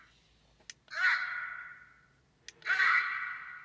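Ultra Replica Beta Capsule toy's speaker playing short recorded Ultraman shouts, one per short press of its A button. A small button click comes about a second in and another near three seconds, each followed by a shout of about a second that fades out. The fading end of a previous shout is heard at the start.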